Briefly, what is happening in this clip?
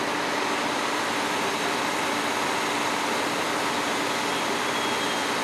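Fire engines' diesel engines running steadily to drive their fire pumps, which feed the hose lines connected to them: a constant, unchanging engine and pump noise with a few steady tones in it.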